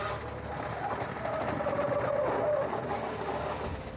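Wash plant running again just after a restart: the trommel's belt-driven motor runs while the trommel turns with rocks and water, the noise growing louder toward the middle. The motor had stalled under the weight of the load, which the crew puts down to a stretching belt.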